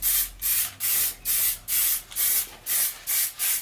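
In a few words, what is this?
spray finish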